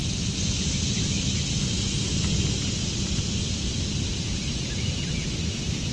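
Steady outdoor lakeside ambience: an even background hiss over a low rumble, with a few faint bird chirps near the end.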